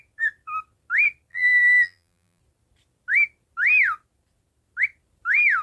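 Pet cockatiel whistling a tune: a string of clear whistled notes with quick upward sweeps, one held level note, and arched rise-and-fall notes like a wolf whistle, separated by short silences.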